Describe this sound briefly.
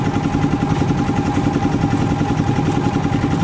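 Concrete mixer's engine running steadily at a constant speed, with a steady whine over the low engine sound.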